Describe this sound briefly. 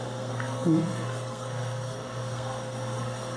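Steady low electrical hum.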